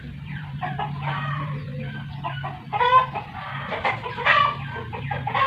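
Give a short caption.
Water running from a tap into a plastic bottle.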